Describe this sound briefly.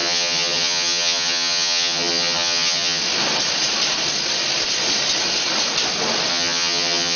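Steady hiss of compressed air from a pneumatic zipper-slider assembly machine, with a few faint metallic clicks as sliders are fed and pressed.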